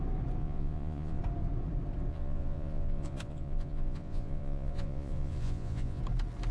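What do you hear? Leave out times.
1996 Ford F-150 pickup being driven slowly, heard from inside the cab: steady engine and tyre noise.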